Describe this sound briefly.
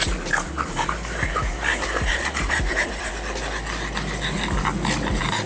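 French bulldogs panting and snuffling while moving about close by.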